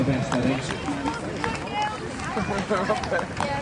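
Voices outdoors: a male announcer's voice trailing off near the start, with chatter of people nearby, and scattered footfalls of runners passing on grass.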